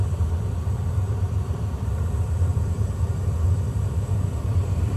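American Standard gas furnace firing: the inducer motor running and the burners lit, a steady low rumble. The indoor blower has not yet started; it is still in its start-up delay.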